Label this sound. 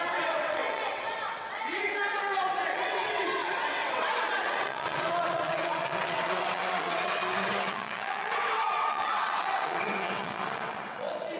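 shouting voices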